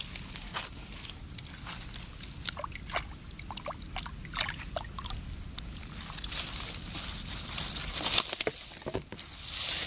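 A hand sloshing and scooping water in a shallow muddy pool, with wet mud squelching and many small splashes and clicks. A louder splash and rush of water comes near the end.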